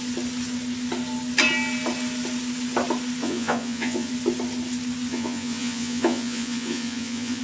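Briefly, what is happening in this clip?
Wooden spatula stirring sliced shallots frying in oil in an aluminium rice-cooker pot: repeated scraping knocks against the metal, several ringing briefly, over a steady hum.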